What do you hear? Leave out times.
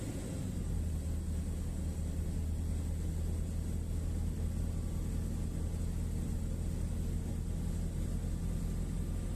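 LiAZ-4292.60 city bus driving along: steady diesel engine drone and road noise.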